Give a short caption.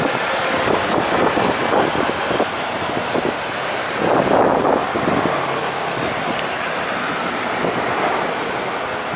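Airbus A320's CFM56 jet engines at takeoff power as the airliner rolls and lifts off.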